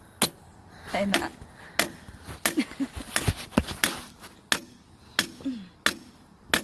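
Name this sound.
hammer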